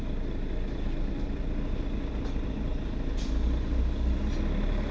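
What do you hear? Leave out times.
Mercedes-Benz Citaro Facelift city bus engine idling with a steady low rumble while the bus stands still.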